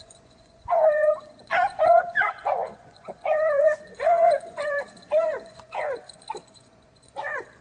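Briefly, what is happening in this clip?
Beagle hounds baying on a rabbit's trail.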